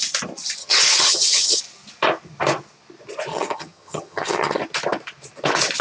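Cardboard trading-card boxes and plastic wrappers being handled, giving irregular bursts of crinkling and rustling, loudest about half a second in and again near the end.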